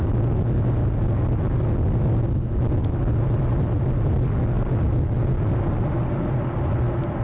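Loud, steady low rumble of wind on an outdoor camera's microphone, unbroken and without distinct sounds.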